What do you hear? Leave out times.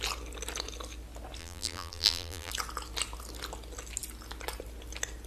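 Close-miked biting and chewing of sauce-glazed fried chicken, with irregular sharp crunches of the crisp coating.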